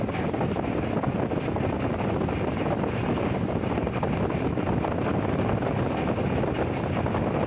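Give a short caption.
Passenger train coach running at speed, heard from outside its window: a steady rumble of wheels on the rails mixed with air rushing past the microphone.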